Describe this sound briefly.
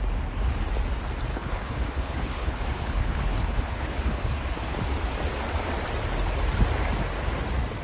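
Steady rushing of creek water.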